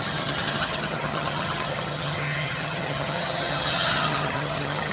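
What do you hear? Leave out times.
A stream of Vespa and Lambretta scooters riding past in a mass procession, many small engines running at once.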